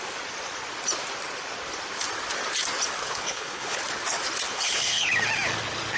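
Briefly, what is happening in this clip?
White stork chicks calling from the nest: high, thin calls that slide down in pitch, coming in clusters of several with pauses between.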